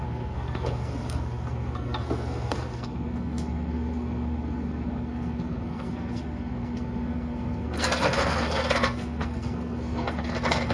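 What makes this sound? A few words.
machine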